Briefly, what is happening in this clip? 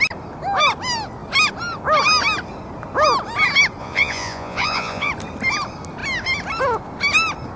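A flock of gulls calling.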